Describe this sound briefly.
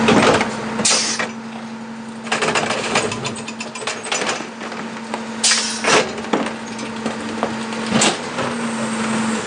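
CCC integrated rear-loader garbage truck running its hydraulic packer cycle, with the engine held at raised revs and metal clanks from the packer blade.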